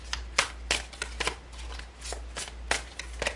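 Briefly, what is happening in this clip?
A deck of tarot cards shuffled overhand by hand.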